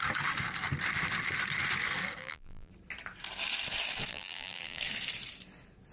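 Plastic keyboard keycaps being swished and rattled by hand in a bowl of water. The sound cuts off suddenly about two seconds in. After a short pause, the pile of keycaps clatters and slides as it is tipped out of the plastic bowl onto a towel.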